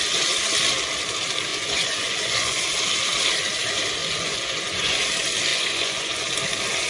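Chopped vegetables (tomatoes, peppers, carrots and onion) sizzling steadily in a stainless steel pot on a gas burner as they are stirred with a spoon.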